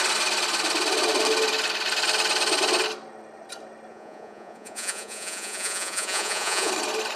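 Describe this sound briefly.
A small skew chisel cutting the dovetail tenon on a maple platter blank spinning on a wood lathe.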